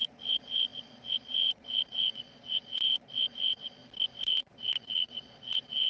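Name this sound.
cricket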